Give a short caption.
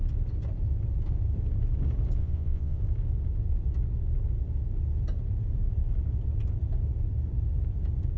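A car driving along an unpaved dirt road: a steady low rumble of engine and tyres, with scattered small clicks and knocks over the rough surface.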